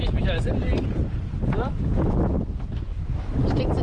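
Strong wind buffeting the microphone aboard a small sailboat under sail in a fresh breeze, with water washing past the hull.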